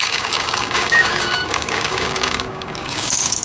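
Chocolate chips poured from a metal measuring cup into a stainless steel mixing bowl: a dense patter of small hard clicks for about two and a half seconds, then a short rasp near the end.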